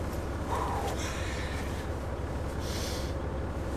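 Semi-truck diesel engine idling steadily, heard from inside the cab, with fabric rustling as a jacket is pulled off and a brief hiss about three seconds in.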